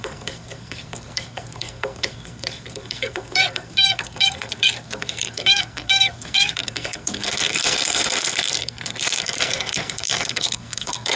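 A plastic valve cap is unscrewed by hand from a pressure washer pump: a run of small clicks from the threads and the gripping hand, with a string of short squeaks in the middle. Louder rustling handling noise comes about seven and a half seconds in as the cap and its spring come free.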